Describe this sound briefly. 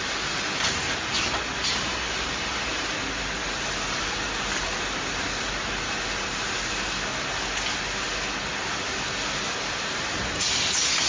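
Small toilet-roll wrapping machine running: a steady mechanical hum with repeated clicks and knocks from its moving parts.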